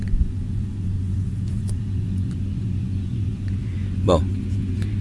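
Steady low hum of a running motor, even and unchanging, with a few faint clicks.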